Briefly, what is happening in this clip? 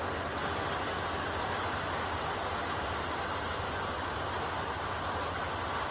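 Claas Lexion 760 TerraTrac combine harvester running at work in maize, its engine and threshing machinery making a steady, dense mechanical noise with a low hum.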